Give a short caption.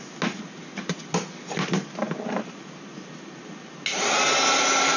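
Scattered clicks and knocks.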